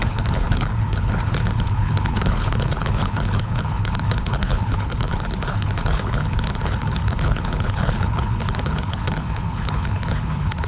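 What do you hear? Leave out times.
Wind and road rumble on the microphone of an action camera riding on a racing road bicycle: a steady, loud low rumble with constant crackle.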